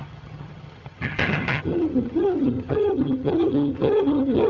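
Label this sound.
thunder, ape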